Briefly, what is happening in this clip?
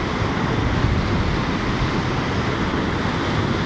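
Very loud, steady rush of fast canal water pouring over a concrete drop and churning into white water below.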